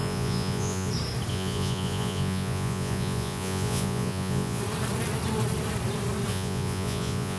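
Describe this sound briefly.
Honey bees buzzing in a dense, steady hum at the entrance of a hive that is being robbed.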